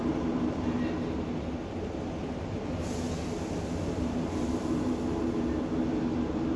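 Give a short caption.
Diesel passenger train running along the line, heard from inside the carriage: a steady rumble of wheels on rail under a droning engine note.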